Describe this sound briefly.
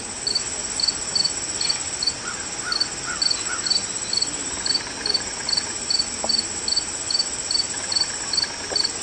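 Crickets and other field insects.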